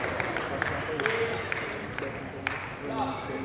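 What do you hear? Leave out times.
Indoor badminton hall background: indistinct voices with scattered short clicks and knocks throughout.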